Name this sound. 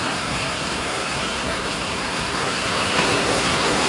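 rain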